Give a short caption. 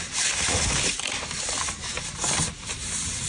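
Soft rustling and scraping as a hand strokes a cat's fur and the cat shifts against a corrugated cardboard scratcher bed.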